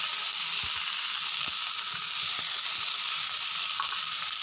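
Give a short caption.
Freshly ground green chilli, ginger, coriander and coconut paste sizzling in hot oil in a frying pan. It makes a steady hiss with a few faint ticks.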